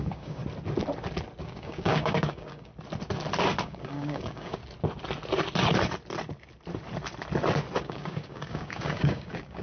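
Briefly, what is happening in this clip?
Plastic and cardboard packaging being handled and opened: irregular crinkling and rustling with scattered knocks.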